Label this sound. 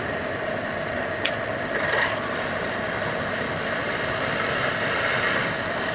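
drill press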